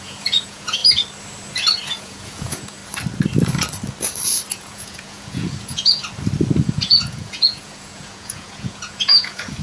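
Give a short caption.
Small munias (emprit) giving short, high, thin chirps, scattered singly and in quick little runs throughout.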